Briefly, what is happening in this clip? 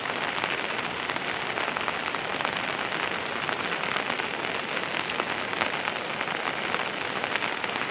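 Heavy rain falling steadily, an even unbroken hiss with no single drops or knocks standing out.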